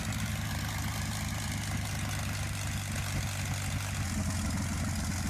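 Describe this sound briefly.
Rolls-Royce Merlin V12 aero engine running at idle on a display stand, spinning its propeller, with a steady low beat.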